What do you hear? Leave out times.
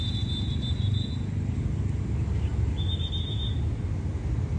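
Alsthom diesel-electric locomotive 4140 bringing an express passenger train into the station.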